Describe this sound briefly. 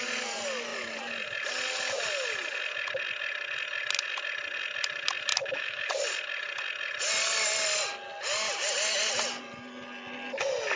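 Electric motors of a radio-controlled toy excavator whining in short runs, each spinning up, holding and winding down as the boom, arm and cab move, with bursts of hiss and scattered clicks and scrapes as the bucket digs into dirt and rocks.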